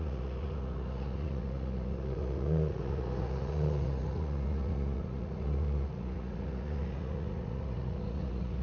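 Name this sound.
motorcycle engine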